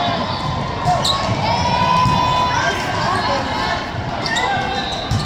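Echoing sports-hall din during a volleyball rally: a few sharp knocks of the ball being struck, sneakers squeaking on the court, and voices around the hall.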